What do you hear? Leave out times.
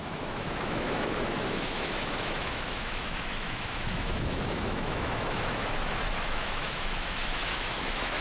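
Ocean waves breaking.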